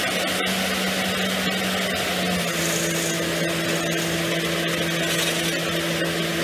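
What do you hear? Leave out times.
Hydraulic vibratory hammer running on a steel pile casing, fed by its diesel hydraulic power pack: a loud, steady mechanical hum.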